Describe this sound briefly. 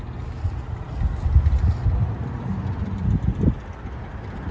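Wind buffeting the phone's microphone: an uneven low rumble that rises and falls in gusts.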